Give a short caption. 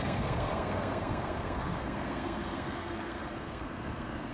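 Airbus A321 jet passing low overhead on landing approach.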